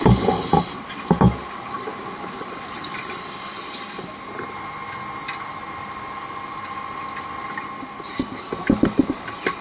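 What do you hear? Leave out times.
Underwater sound as picked up by a camera in its housing.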